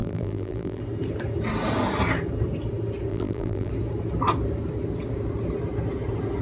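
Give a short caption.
Caracal purring in a continuous low, rough rattle while its head is stroked, over a steady hum.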